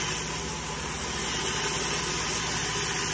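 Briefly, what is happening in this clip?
Pressure washer running steadily under load, with the hiss of water jets spinning inside a flat surface cleaner as it is pushed over wet limestone paving.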